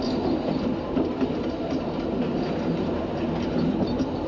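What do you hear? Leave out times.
Narrow-gauge steam train heard from the locomotive's cab, running over points and along the platform with rhythmic wheel clatter on the rail joints.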